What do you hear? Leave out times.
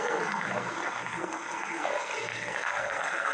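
Hot oil sizzling steadily as poha-and-potato fingers deep-fry in a kadai.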